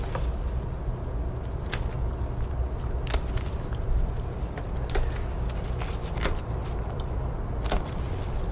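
Hand pruning shears snipping through the stems of a tomato plant: several sharp snips spaced irregularly a second or more apart, over a steady low rumble.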